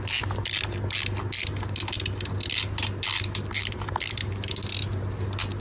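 Hand socket ratchet clicking in quick back-and-forth strokes, about three a second, as it runs down and tightens a bolt.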